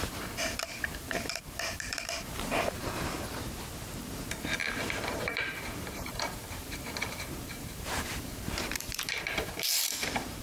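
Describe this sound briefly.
Hand tools clicking and scraping on metal fittings of a motorcycle engine: scattered sharp metallic clicks and light scrapes.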